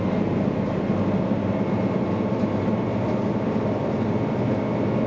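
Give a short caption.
Inside a KiHa 200 diesel railcar under way: the diesel engine runs steadily under the rumble of the wheels on the rails.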